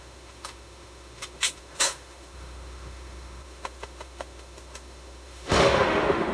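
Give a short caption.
A sudden, very loud outdoor bang, like a gunshot or blast, that echoes and dies away slowly.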